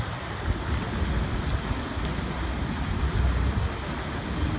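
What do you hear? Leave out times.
Fountain water jets spraying and falling back into the pool.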